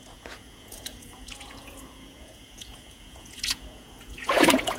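A fishing magnet on its rope being hauled through shallow lake water onto the shore: faint small drips and splashes, then a louder splashing scrape near the end as it comes out onto the gravel.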